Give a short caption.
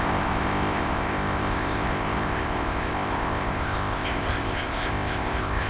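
Steady rush of water pouring over a weir.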